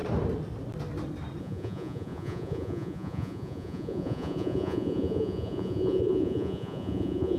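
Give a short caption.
Fancy pigeons cooing.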